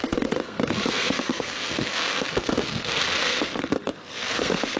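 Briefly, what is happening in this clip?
Fireworks display: aerial shells bursting in quick succession.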